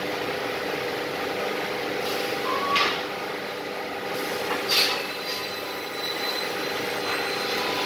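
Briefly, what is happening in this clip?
Woodworking precision cross-cut saw running with a steady machine hum, with three short louder moments.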